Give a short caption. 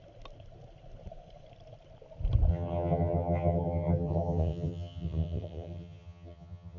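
Scuba breathing through a regulator, heard underwater.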